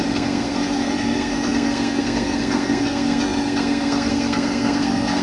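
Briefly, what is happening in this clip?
A steady low mechanical hum.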